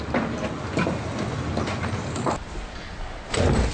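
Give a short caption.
Scattered light knocks and clicks in a small room.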